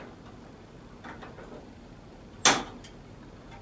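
A sound card being rocked out of its motherboard slot: faint handling rustles, then one sharp click about two-thirds of the way through as the card comes free.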